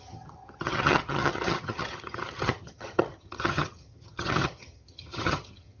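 A lemon half being pressed and twisted by hand on a plastic citrus reamer, in a series of short scraping, juicy strokes about once a second.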